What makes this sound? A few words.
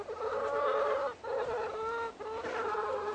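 chicken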